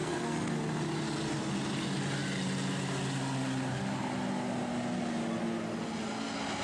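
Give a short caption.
Several stock car engines racing round a dirt speedway oval, a loud, steady drone of engines whose pitches slide slowly as the cars go past.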